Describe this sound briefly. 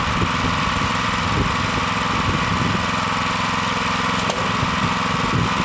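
Small petrol engine of a two-wheel tractor running steadily, driving a mini round baler while the finished bale is wrapped in netting.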